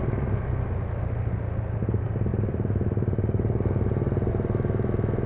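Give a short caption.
Yamaha NMAX scooter's single-cylinder engine and CVT running steadily at low cruising speed, heard from the rider's seat as an even low hum with road noise.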